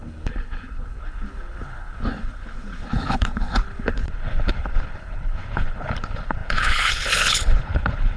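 Handling noise from an action camera strapped to a walking dog: the mount rubs and rumbles with the dog's movement over bare rock, with a string of sharp clicks and knocks from its steps and claws. A brief hissing rush comes about six seconds in.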